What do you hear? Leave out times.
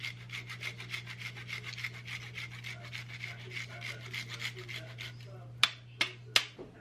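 A block of hard cheese being grated by hand over a bowl of pasta: quick, even rasping strokes against the grater.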